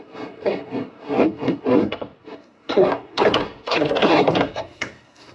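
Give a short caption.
Porsche 944 door window glass being worked into the door by hand, scraping and rubbing against the rubber seals and window tracks, with irregular knocks and bumps.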